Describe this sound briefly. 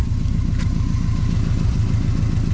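2005 Subaru Outback XT's turbocharged 2.5-litre flat-four engine idling steadily, warm, through a 3-inch exhaust that runs only through a Vibrant Ultra Quiet resonator with no muffler.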